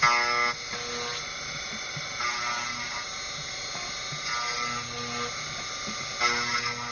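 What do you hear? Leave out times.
CNC router spindle running at high speed while a small end mill cuts a slot in an aluminum plate, a steady high whine.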